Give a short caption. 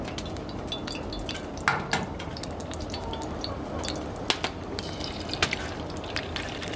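Egg sizzling in a frying pan over a wood fire, with a fork scraping and clinking in the pan now and then and the burning wood crackling underneath: many small sharp crackles over a steady frying hiss.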